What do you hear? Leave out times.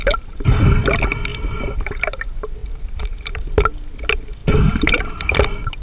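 Underwater sound picked up by a camera in its waterproof housing: water swishing and bubbling, with scattered clicks and knocks.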